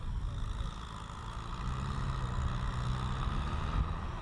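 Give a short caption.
Kubota M6040SU tractor's diesel engine running steadily as the tractor drives through deep mud.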